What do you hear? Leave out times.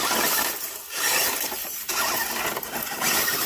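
RGT Rock Hammer RC crawler truck driving over dry leaves and through a shallow muddy creek: uneven crunching and rustling of leaves and splashing water in short surges, with the truck's electric motor and gears running under it.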